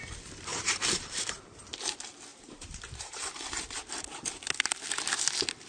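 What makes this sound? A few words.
crinkling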